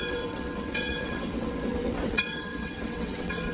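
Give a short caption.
Shay geared steam locomotive pulling slowly away.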